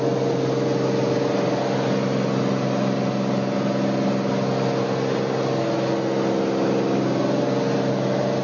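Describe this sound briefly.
Cirrus SR20's single piston engine and propeller droning steadily.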